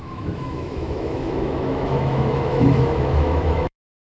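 Elevator car in motion: a steady low rumble and hum that grows gradually louder, then cuts off suddenly near the end.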